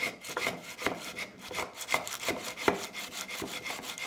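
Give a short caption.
Hand-tool work on a walnut box recess.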